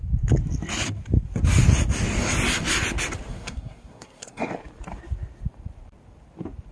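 Pen tip scraping letters into frost on a van's windshield glass: a run of short, scratchy strokes that stops about three and a half seconds in, followed by a couple of faint scrapes.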